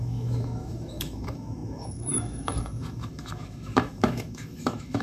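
Cardboard smartphone box and its paper insert being handled: faint scraping with a few light taps and clicks as the inner packet is lifted out of the box.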